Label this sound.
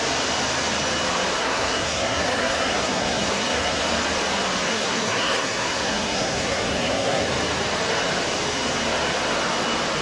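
hand dryer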